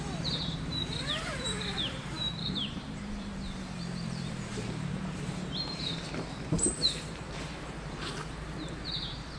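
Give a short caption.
Wild birdsong in woodland: a small bird repeating short high chirping phrases throughout.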